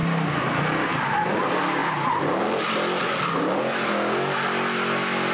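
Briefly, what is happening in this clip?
Black muscle car's engine revving hard while its rear tyres squeal and spin in a smoky burnout, the car turning donuts.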